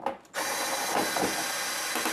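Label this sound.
electric screwdriver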